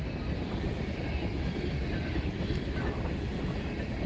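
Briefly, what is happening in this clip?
Freight train coal cars rolling past: a steady rumble of steel wheels on rail with irregular clickety-clack as the trucks cross rail joints, and a faint wheel squeal at times.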